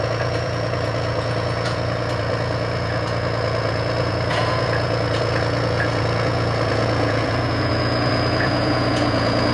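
John Deere 6030's turbocharged six-cylinder diesel engine running steadily under load while pulling a field cultivator, with a steady high whine over the engine note.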